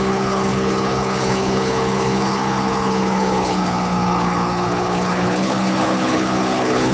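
Engine of a homemade small tractor running steadily under load as it drives through mud; the engine note sags about five and a half seconds in and picks back up near the end.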